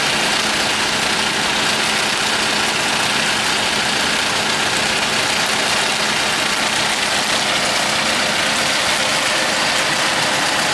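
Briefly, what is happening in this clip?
John Deere 5125ML tractor's diesel engine idling steadily, heard close up from behind the tractor.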